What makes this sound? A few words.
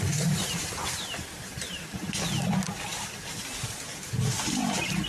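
lion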